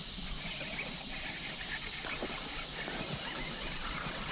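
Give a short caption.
Steady high outdoor hiss with faint rustling and scattered light ticks as a chatterbait is reeled in along a reedy bank.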